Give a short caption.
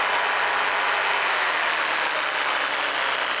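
Makita 4327M 450-watt jigsaw running unloaded in the hand.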